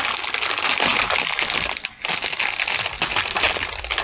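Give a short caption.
Clear plastic packaging bag crinkling and crackling as it is handled and pulled open by hand, with two brief pauses.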